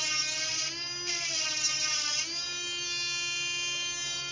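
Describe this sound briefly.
Small electric grinder sharpening a chainsaw chain.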